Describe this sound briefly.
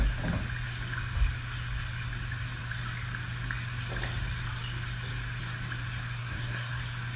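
Steady low hum with a faint hiss.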